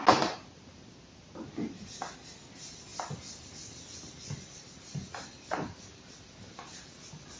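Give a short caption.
Vinyl wrap being rubbed and pressed down onto a kayak hull by hand.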